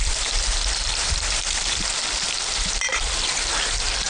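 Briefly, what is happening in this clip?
Chopped tomatoes, onion, green beans and peppers sizzling in hot oil in a metal pot, with a metal spoon scraping and clinking against the pot as it is stirred.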